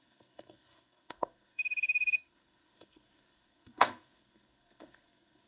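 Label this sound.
TPMS tool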